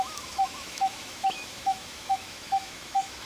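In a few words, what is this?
animal call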